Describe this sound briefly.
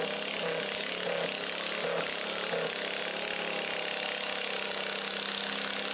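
Ford garden tractor's engine running flat out under load as it drags a pulling sled.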